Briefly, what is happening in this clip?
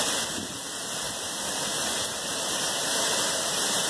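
Heavy rain pouring down in a sudden storm.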